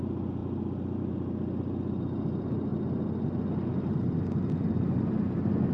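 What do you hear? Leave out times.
Motorcycle engine running steadily while riding along a road.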